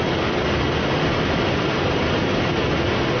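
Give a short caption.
Steady, even rushing noise inside the flight deck of a Boeing 777 in flight, the sound of air and machinery heard from the cockpit, with no distinct tones or knocks.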